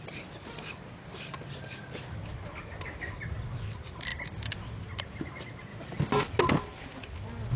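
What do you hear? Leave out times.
Cleaver striking a wooden chopping block while cutting sausage links apart.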